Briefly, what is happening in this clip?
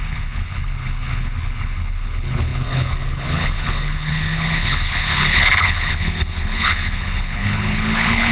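Mitsubishi Lancer Evolution IX's turbocharged 2.0-litre four-cylinder engine running under way, heard from inside the car over steady road rumble.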